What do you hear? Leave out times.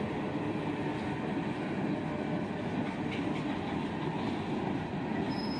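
Freight train of covered hopper cars rolling steadily past, steel wheels running on the rails.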